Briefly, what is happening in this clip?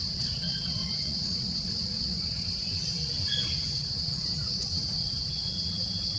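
A steady, high-pitched insect chorus of forest crickets or cicadas, over a low rumble.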